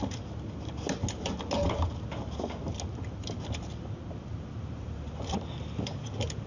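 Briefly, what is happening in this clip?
Handling noise from a refrigerant charging hose and gauge manifold being worked by gloved hands.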